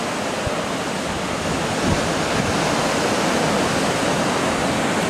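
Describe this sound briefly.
Caribbean Sea waves breaking on a rocky shore: a steady, even wash of surf.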